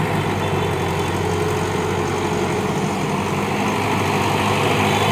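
Caterpillar hydraulic excavator's diesel engine running with a steady drone while the machine swings and reaches its boom out, getting a little louder in the second half.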